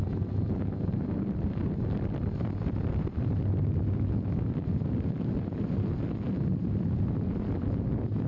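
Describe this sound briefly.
Gaui 330X-S quadcopter's electric motors and propellers buzzing steadily, heard up close from the GoPro mounted on it, with wind rushing over the microphone.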